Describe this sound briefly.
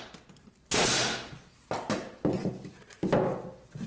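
Pneumatic brad nailer firing brads into pine blocks, tacking them to a plywood fence: about five sharp shots at irregular spacing, each with a short hiss of air.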